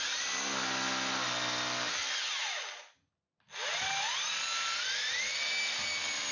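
Cordless SDS rotary hammer drill with a 5.5 mm bit boring two holes into the wall for wall plugs. Each run winds up, drills steadily and winds down; the first stops about three seconds in and the second starts a moment later.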